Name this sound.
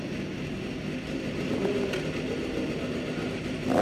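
motorcycle engine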